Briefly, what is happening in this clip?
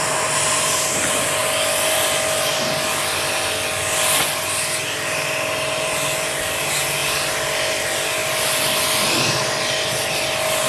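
Ballorex B7KS-CW130 2300-watt electric high-pressure washer running steadily while its jet sprays water onto a car's bodywork: a steady motor whine under the hiss of the spray.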